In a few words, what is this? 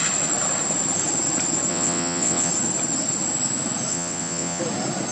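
insects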